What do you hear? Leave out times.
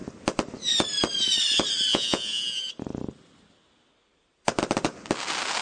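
A fireworks battery (cake) firing: a rapid run of launch thumps and aerial bursts over a crackling hiss.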